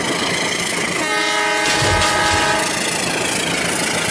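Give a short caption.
Battery-powered toy trains running along plastic track with a steady whirring rattle.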